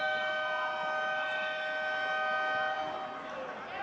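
A horn sounding one long, steady two-tone blast of about three seconds that starts abruptly and fades out.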